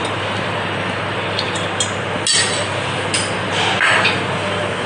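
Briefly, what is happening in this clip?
Hot ghee in a stainless-steel kadai giving a few sharp crackles and pops.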